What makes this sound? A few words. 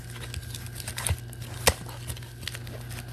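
plastic wrap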